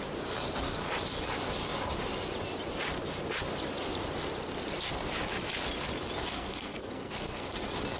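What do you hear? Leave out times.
Honey badger digging and sniffing at hard ground for buried dung-beetle balls: scattered short scrapes and snuffles.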